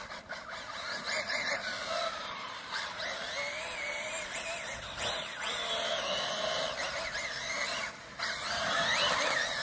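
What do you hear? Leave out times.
RC car's XC E5690 sensored brushless motor whining at high speed.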